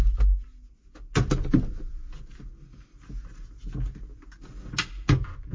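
Clunks and knocks of a tractor seat base being shifted and lined up on its mounting bolts, a cluster of sharp knocks about a second in and a couple more about four and a half seconds in, over low handling rumble.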